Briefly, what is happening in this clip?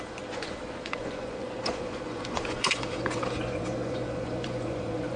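Steady low hum of aquarium equipment running, with a few sharp clicks.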